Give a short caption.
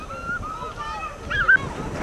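Wind rumbling on the microphone.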